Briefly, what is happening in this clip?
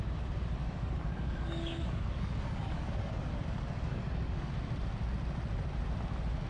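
City street traffic: a steady low rumble of passing vehicles.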